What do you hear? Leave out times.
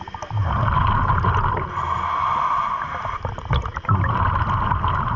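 A scuba diver breathing underwater through a regulator.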